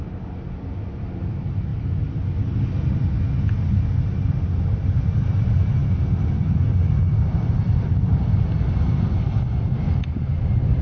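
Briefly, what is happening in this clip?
Boeing 757's twin jet engines at takeoff thrust.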